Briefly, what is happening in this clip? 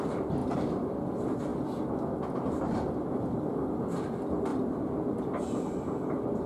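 Sakamoto Cable funicular car running downhill on its rails, heard from inside the front cab.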